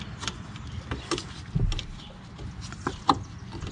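Light scattered metal clicks and taps as a drum brake shoe's hold-down spring and cap are pressed down and twisted onto the hold-down pin, with a couple of sharper knocks about two and three seconds in.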